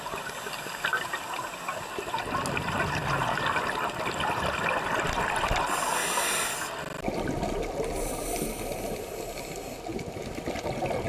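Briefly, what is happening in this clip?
Scuba divers breathing through regulators, recorded underwater: a continuous bubbling gurgle of exhaled air.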